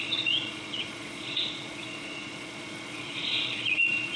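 Birds chirping: short, quick calls that glide down in pitch, in a cluster at the start and another about three and a half seconds in, over a steady thin hiss.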